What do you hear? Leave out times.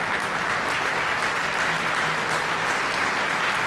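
Large audience applauding in a long ovation.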